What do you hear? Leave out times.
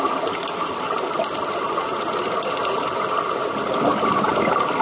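Scuba regulators underwater.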